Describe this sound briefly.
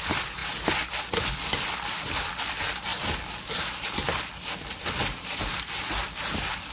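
Gloved hands kneading and tossing seasoned dried radish strips and pepper leaves in a stainless steel bowl. The thin plastic gloves give a constant irregular crinkling and rustling, with many small soft clicks.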